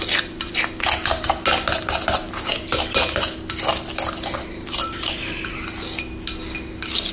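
Metal spoon stirring thick cake batter in a glass mixing bowl, scraping and clinking against the glass in many quick, irregular clicks.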